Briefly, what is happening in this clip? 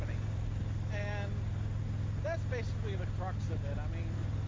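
Harley-Davidson touring motorcycle's V-twin engine droning steadily at highway cruising speed.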